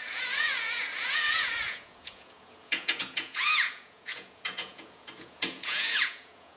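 A hand ratchet driver clicking as the bolts on a motorcycle luggage rack's top plate are run down snug. There is a long run of fast clicks for about the first two seconds, then two shorter runs about halfway through and near the end, with single clicks between.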